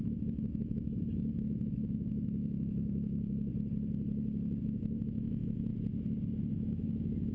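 Toyota Supra twin-turbo inline-six running steadily at low revs while the car rolls slowly, heard close up from a camera on the car's body. It makes a dense, even low rumble with no revving.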